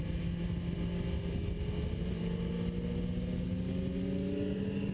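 BMW S 1000 RR's inline-four engine under way, its pitch climbing slowly as the bike accelerates, with wind noise over it.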